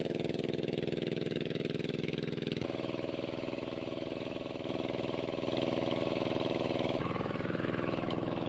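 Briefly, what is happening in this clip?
Two-wheel hand tractor engine running steadily.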